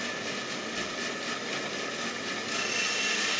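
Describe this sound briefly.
Bandsaw running and trimming the ends off a mahogany seat slat.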